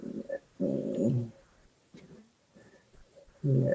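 A woman's drawn-out hesitation sounds, two low 'uh'/'mm' noises in the first second and a half, then a pause and a short 'yeah' near the end.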